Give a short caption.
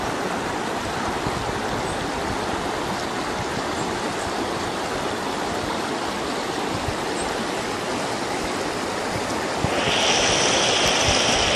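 Shallow river running over stones in a riffle.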